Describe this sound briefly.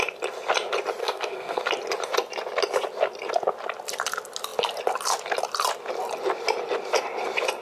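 Close-miked chewing of cheesy grilled chicken: a dense, steady run of wet mouth clicks and crunches.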